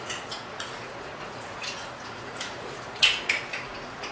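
Eating sounds: scattered small clicks and soft wet noises of a plate of chitterlings being eaten, with one sharper click a little past three seconds in.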